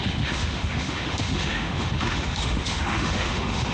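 Hoofbeats of a horse cantering on sand arena footing: repeated dull, low thuds.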